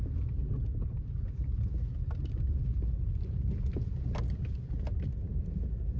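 Car driving along a dirt road, heard from inside the cabin: a steady low rumble of engine and tyres, with a few short sharp knocks from about one and a half seconds in.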